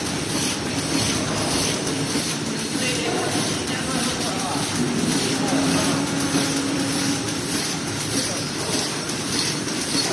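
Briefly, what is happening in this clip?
Automatic plastic-spoon feeding and flow-wrap packing machine running, with a steady, rapid, even mechanical clatter from its conveyors and sealing mechanism.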